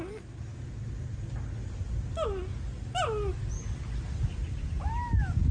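Tabby kitten meowing: four thin, short meows, the first three falling in pitch and the last rising then falling. A low thump near the end.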